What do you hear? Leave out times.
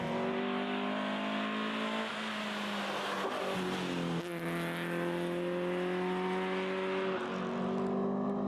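Volvo 122S rally car's four-cylinder engine revving hard at speed, its pitch climbing through each gear and dropping at the shifts and as it slows for corners, again and again.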